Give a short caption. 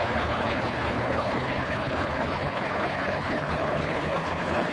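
Turbocharged International Harvester diesel tractor engine running hard under full load while pulling a weight-transfer sled. It is a steady, loud drone whose pitch wavers slightly.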